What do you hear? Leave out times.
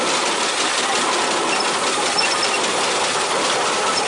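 Steam roller moving along under its own steam, a steady mechanical clatter with steam hiss as it rolls over gravel.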